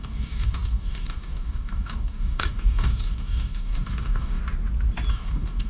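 Computer keyboard typing: a run of irregular, quick keystroke clicks.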